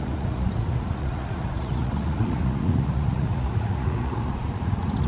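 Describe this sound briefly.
Wind buffeting the microphone as a low, uneven rumble. Over it come a few short bird chirps and a faint, high, evenly pulsing call.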